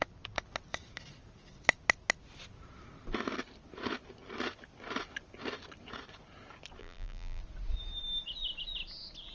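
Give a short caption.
Paper wrapper crinkling and tearing as it is peeled open by hand.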